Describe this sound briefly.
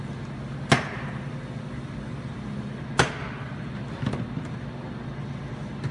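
Interior plastic trim panel clips popping loose as the quarter trim panel is pulled off by hand.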